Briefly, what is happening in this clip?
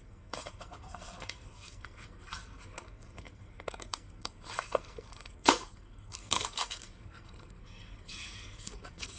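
Paper popcorn tub being handled and its foil lid seal peeled back: scattered crinkling, tapping and tearing.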